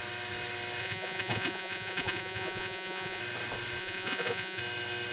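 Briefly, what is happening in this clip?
Seagate laptop hard drive running with its cover off, platter spinning: a steady whir with a high, constant whine from the spindle motor.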